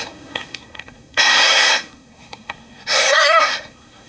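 A paper party blower (New Year's noisemaker) blown twice: a short raspy blast about one and a half seconds in, then a louder, clearer tooting note that swoops up and holds near the end.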